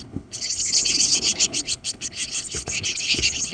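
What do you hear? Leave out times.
Tit nestlings begging in the nest with a rapid, high-pitched chorus of calls.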